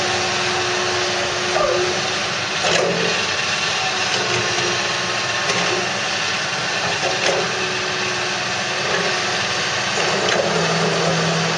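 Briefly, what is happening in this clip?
Komatsu PC250LC hydraulic excavator's diesel engine running under load while the house swings and the boom, arm and bucket are worked, with a hydraulic whine that comes and goes.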